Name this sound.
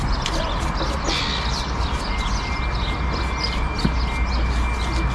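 brush scrubbing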